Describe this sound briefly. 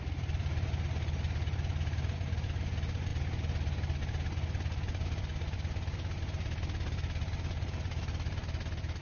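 Band sawmill running, its blade sawing lengthwise through a teak log.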